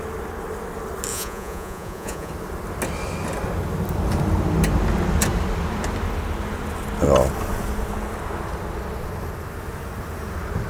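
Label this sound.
honeybee colony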